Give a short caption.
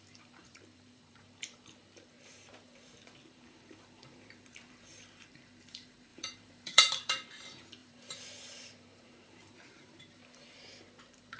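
Metal spoon and fork clinking and scraping against a ceramic bowl and plate, in scattered light clicks.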